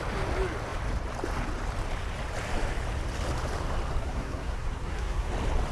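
Small surf waves washing and splashing against the granite blocks of a rock jetty, with wind buffeting the microphone as a steady low rumble.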